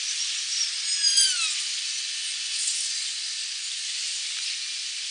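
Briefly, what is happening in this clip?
Soap foam in buckets fizzing and crackling as its bubbles burst: a steady high hiss with scattered sharper crackles and clicks.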